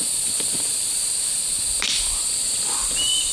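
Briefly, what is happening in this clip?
Steady high-pitched insect chorus of crickets or cicadas, with a few sharp knocks.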